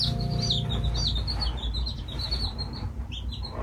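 Baby chicks peeping: a faint, quick run of short, high chirps, each one sliding down in pitch.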